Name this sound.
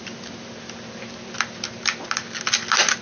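plastic tray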